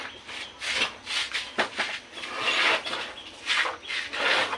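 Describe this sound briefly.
Motorcycle front-end parts being handled and fitted by hand: irregular rubbing and scraping with a few sharp clicks and knocks.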